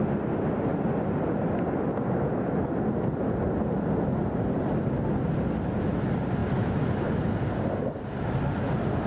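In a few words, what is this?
thunder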